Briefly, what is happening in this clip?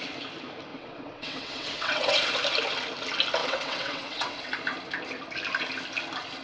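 Spiced rasam mixture poured into a steel pot of hot tempering oil with mustard seeds, fenugreek and dried red chillies.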